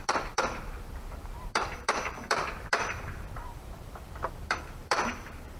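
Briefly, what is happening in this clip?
Sharp metal knocks and taps, about a dozen in irregular clusters of two or three, some with a faint ring after them, over a steady low background rumble.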